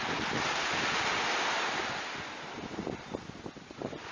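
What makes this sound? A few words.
surf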